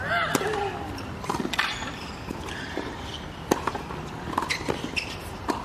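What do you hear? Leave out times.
Doubles tennis point on a hard court: a serve.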